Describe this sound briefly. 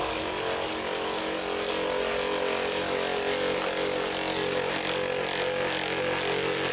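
Handheld percussion massage gun running steadily, a continuous motor hum with a rapid hammering as its head is pressed into the hip muscles.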